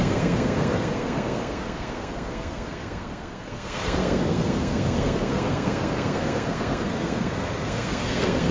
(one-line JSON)
{"title": "Daren Township, Taitung County - Sound of the waves", "date": "2014-09-05 14:18:00", "description": "Sound of the waves, Circular stone coast\nZoom H6 XY + Rode NT4", "latitude": "22.29", "longitude": "120.89", "altitude": "1", "timezone": "Asia/Taipei"}